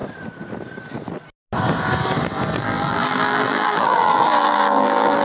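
Cars on the track are heard faintly at first. Then a race car's engine passes close by at speed, getting louder, its pitch falling as it goes past, and fading as it pulls away.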